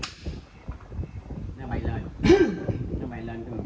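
A xiangqi piece set down on a wooden board with a sharp click about a quarter second in, followed by people's voices, loudest about halfway through.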